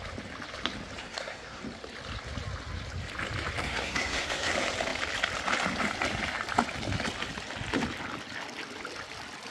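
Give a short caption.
Water trickling and splashing, with a sharp knock now and then.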